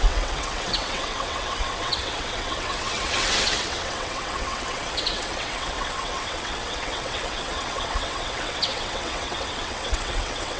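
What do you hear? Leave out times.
Steady background hiss of indoor ambience.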